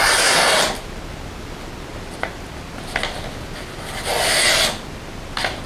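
Spyderco Spyderfly balisong blade slicing through a sheet of paper twice, as a sharpness test: a rustling slice under a second long right at the start, the louder one, and a second about four seconds in, with a few faint paper ticks between.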